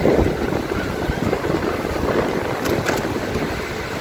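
Wind buffeting the microphone of a handlebar-mounted phone, with the road rumble of an electric bike being ridden. There are two brief sharp clicks about two and a half seconds in.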